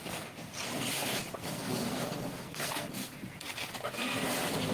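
Shovels scraping and scooping wet gravel and stones in a few rough strokes, the longest towards the end.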